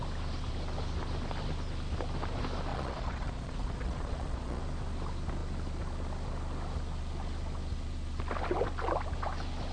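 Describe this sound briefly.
Water splashing and sloshing at a waterhole crowded with drinking and bathing red-billed queleas, in two louder bouts.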